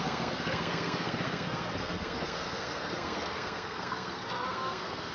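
Steady rush of wind noise over the low engine hum of a moving motor scooter.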